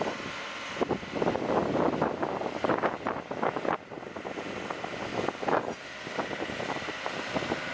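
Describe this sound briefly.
Construction-site heavy machinery.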